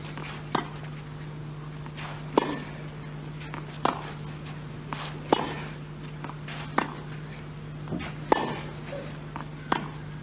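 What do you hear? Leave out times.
Tennis ball struck back and forth with racquets in a long baseline rally on clay.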